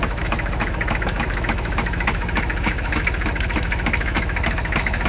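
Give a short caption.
Homemade chain-driven cable winch running, its chain and gears clattering rapidly and evenly over the steady drone of the engine that drives it.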